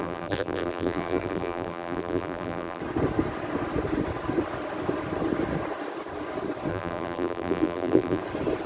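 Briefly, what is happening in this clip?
Steady low rumbling background noise with no voice.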